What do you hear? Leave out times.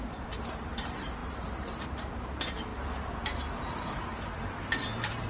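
Metal spatula scraping, tapping and chopping against a flat round crepe griddle as a jianbing is folded and cut: a series of sharp, irregular clicks and scrapes over a low steady hum.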